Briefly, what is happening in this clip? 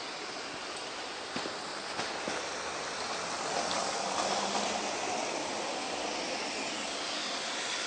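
City street traffic on a slushy road.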